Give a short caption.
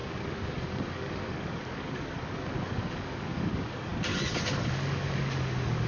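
Steady road-traffic noise.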